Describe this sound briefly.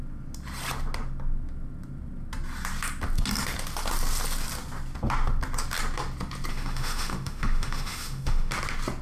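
Hockey card packs being torn open, with wrapper crinkling and cards clicking and shuffling.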